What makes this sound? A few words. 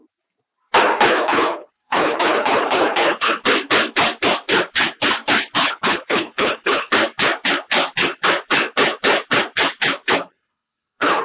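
hammer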